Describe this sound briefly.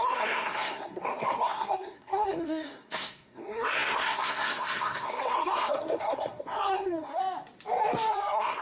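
Babies laughing in repeated bursts of giggles and laughs, with a few short, sharp noises in between.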